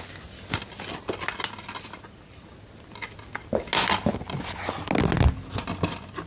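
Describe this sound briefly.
Plastic DVD case being handled and opened and the disc taken out.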